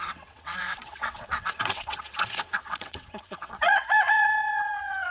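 Chickens clucking, then a rooster crows once about four seconds in: two short rising notes and a long held note that drops slightly at the end.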